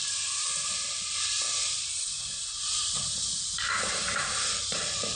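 Vinegar hitting hot oil and chilli-turmeric masala in a clay pot, sizzling and hissing steadily as it steams, with a wooden spoon stirring and scraping the pot about three and a half seconds in.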